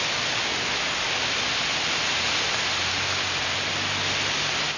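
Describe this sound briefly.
Steady rain falling on wet city streets.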